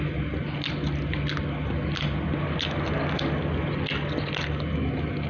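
Close-up mouth sounds of someone eating pizza: about eight sharp, irregularly spaced chewing clicks and smacks, over a faint steady low hum.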